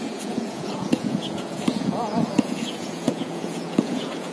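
A basketball bouncing on an outdoor hard court, sharp bounces about once a second, with a brief faint shout from a player about halfway through.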